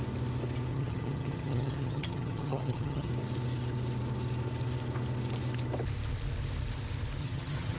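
Steady low drone of a sardine seiner's engine running, with a light hiss over it and a few small clicks from work on deck. About two-thirds through, the drone changes to a rougher, lower rumble.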